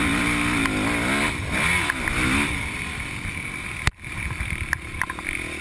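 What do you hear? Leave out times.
Yamaha motocross bike engine revving up and down as it is ridden hard, heard onboard from the rider's chest.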